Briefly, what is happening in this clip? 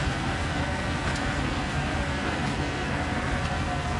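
Twin-turbine AS355 Ecureuil 2 helicopter running on the ground, its turbine whine steady over the rumble of the turning main rotor.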